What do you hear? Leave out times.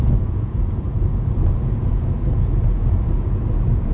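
Steady low rumble of a car driving on a city road, heard from inside the cabin: tyre and engine noise with no sharp events.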